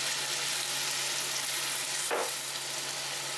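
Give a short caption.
Chicken, chestnuts and mushrooms sizzling in a stainless steel saucepan over a gas flame, with a steady low hum underneath.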